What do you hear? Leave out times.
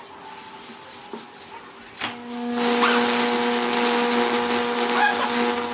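High-voltage electricity arcing and crackling across a wet wooden board, burning into the wood, over a steady electrical hum.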